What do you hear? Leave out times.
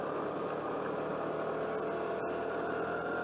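Suzuki Burgman 200 scooter's single-cylinder engine running under way on a gravel road, with a steady rushing noise.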